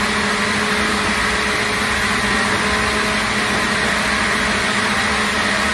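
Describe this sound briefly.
Steady hum of bakery machinery, a constant low drone with a faint high whine over it.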